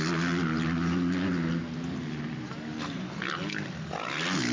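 Dirt bike engine running with a steady note that wavers with the throttle, dipping and then rising again near the end.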